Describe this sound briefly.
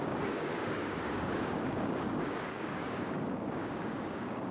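Wind rushing over the onboard camera microphone of a Multiplex Twin Star 2 model plane in flight, mixed with the noise of its twin electric motors.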